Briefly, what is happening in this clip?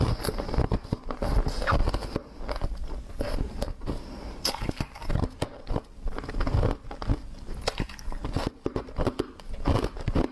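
Close-up crunching and chewing of frosty, snow-textured ice, a rapid run of crisp crunches one after another.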